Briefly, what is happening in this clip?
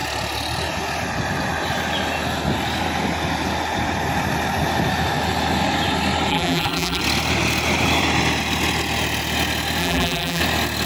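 A compact diesel tractor engine running under load, growing steadily louder as it comes closer.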